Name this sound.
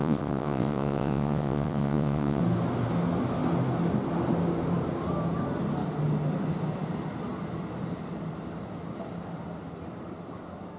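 train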